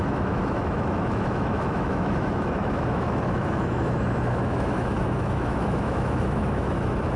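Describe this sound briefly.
Semi truck's diesel engine heard from inside the cab while cruising, a steady drone over road noise.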